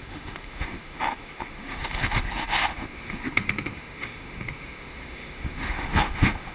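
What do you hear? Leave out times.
Handling noise from a camera being fitted and adjusted on a kayak's deck: irregular clicks, knocks and scraping.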